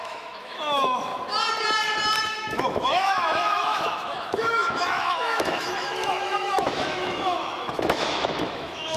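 High-pitched shouting and yelling from a small wrestling crowd, the voices rising and breaking off one after another, with a few sharp thuds from wrestlers on the ring.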